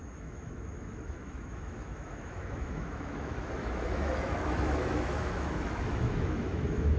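44-inch Hunter Dominion ceiling fan running, its blade draft rushing over the microphone as a steady low rumble and hiss that grows steadily louder.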